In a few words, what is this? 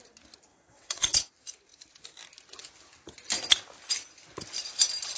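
carabiners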